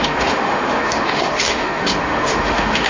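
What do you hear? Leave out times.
Golden retriever chewing a treat, with faint, scattered crunchy clicks.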